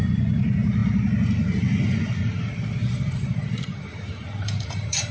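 A low rumble that holds for about four seconds and then fades, with a sharp click about four and a half seconds in.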